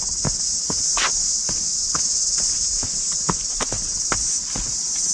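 Running footsteps on a dirt trail, about two and a half strides a second, over a steady high-pitched insect chorus from the scrub.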